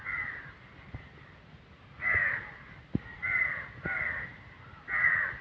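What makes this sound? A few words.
crow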